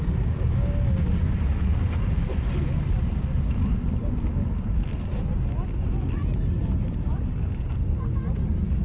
berlin, tempelhof airport - sunday ambience
warm late october sunday, ambience at former tempelhof airport. people enjoy the huge empty space within the city area. bikes, surfer, kites, pedestrians.
recorded at high levels, to catch the various deep drones in the air at this place.
Berlin, Germany, 30 October 2011